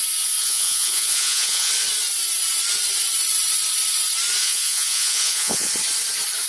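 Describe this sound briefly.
Angle grinder grinding the steel receiver tube of a handmade air gun, throwing sparks. The motor's whine wavers and dips as the disc is pressed on and eased off.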